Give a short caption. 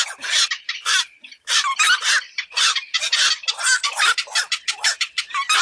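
Black-crowned night herons calling.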